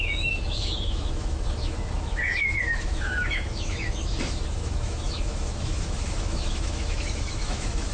A breezy day in rural South Yorkshire. Blackbird singing on the top of a hedge but recorded this from inside our garage, hoping to be out of the wind. A passing car didn't help before the bird flew away. Sparrows in the background.